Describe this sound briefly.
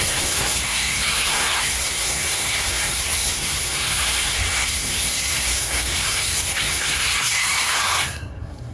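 Garden hose spray nozzle hissing steadily as water is sprayed into a post hole, soaking the concrete mix around a pole sleeve.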